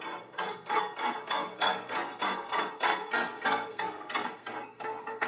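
Steel cross-feed screw of a South Bend 13-inch lathe being turned into its cross-slide nut with a hand tool: an even run of metallic clicks, about four or five a second, each with a slight ring.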